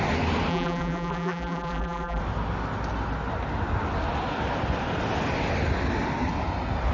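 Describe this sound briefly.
Road traffic: cars passing along the street, the tyre and engine noise swelling and fading a few times.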